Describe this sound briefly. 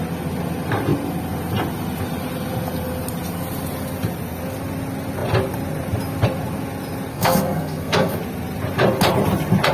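Hyundai hydraulic excavator's diesel engine running steadily as the bucket digs and lifts soil.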